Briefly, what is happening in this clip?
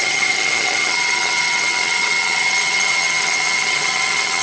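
Sherline CNC mill running simultaneous fourth-axis cuts: the spindle and end mill cut a Delrin rod while the motors whine. There is a steady high tone throughout.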